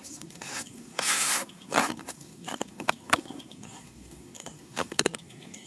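Hands handling a small plastic toy figure and a round tin on a wooden floor: scattered sharp clicks and taps, with a brief rustle a little over a second in.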